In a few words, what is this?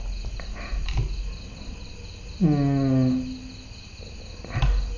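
human voice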